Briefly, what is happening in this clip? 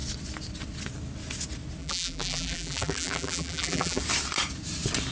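Paper sticker sheets rustling and crackling as they are flipped through and handled.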